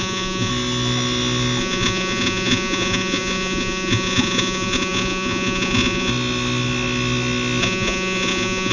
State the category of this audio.
Sound effects > Other mechanisms, engines, machines